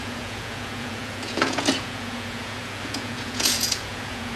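Small metal hand tools and parts clinking against a metal workbench: a short clatter about one and a half seconds in and another about three and a half seconds in, over a steady low hum.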